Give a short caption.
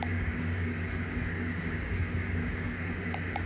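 Steady low hum and hiss.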